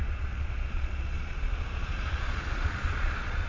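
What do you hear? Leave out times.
Wind buffeting a GoPro's microphone: an uneven low rumble throughout, over a steady hiss of outdoor background noise.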